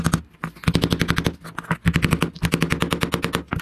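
Small hammer rapidly tapping the brass pivot pin of a straight razor's scales, peening the pin over: quick light strikes, about a dozen a second, in four bursts with short pauses between.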